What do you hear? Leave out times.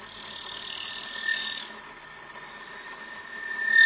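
Lathe running with a cutting tool working in the brass bushing's centre hole of a clock mainspring barrel. A steady high whine runs throughout, and a high-pitched squeal of the tool on the brass comes in two spells.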